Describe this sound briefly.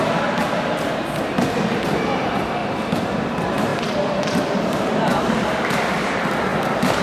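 Echoing gymnastics-arena ambience: indistinct chatter and voices in a large hall, broken by repeated thuds and knocks from gymnasts on the apparatus and landing on the mats and sprung floor.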